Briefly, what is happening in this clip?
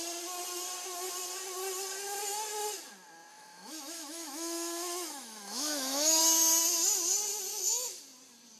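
HSP Camper nitro RC buggy's small two-stroke glow engine, buzzing high and revving up and down over and over as the throttle is worked.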